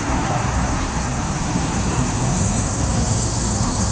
Electric Cicadas, Alexandria, Louisiana, USA - Electric Cicadas
Okay, not really electric but listen... Dogs barking, squirrel chatter, bugs, traffic, birds.
Tascam DR100 MK2
Alexandria, LA, USA, September 2012